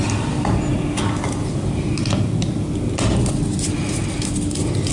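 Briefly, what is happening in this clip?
Screwdriver turning and tightening screws in a plastic terminal connection box: faint scattered clicks and scrapes.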